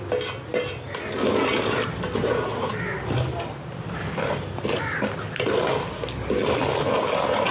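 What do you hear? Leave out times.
Wooden spoon stirring and scraping roasting semolina around a metal pot, with irregular knocks of the spoon against the pot.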